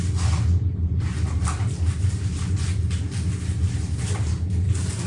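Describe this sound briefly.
Steady low hum under an even hiss of room noise.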